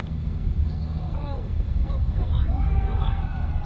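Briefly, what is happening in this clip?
Golf club striking the ball on a short chip shot.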